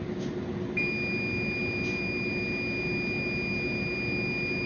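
Oven timer beeper sounding one continuous high beep for about four seconds, starting about a second in, over the steady low hum of the running oven.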